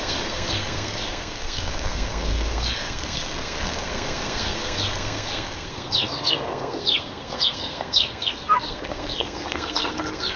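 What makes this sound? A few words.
bird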